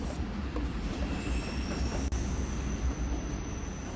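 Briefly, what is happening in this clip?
Berlin U-Bahn train pulling into an underground station.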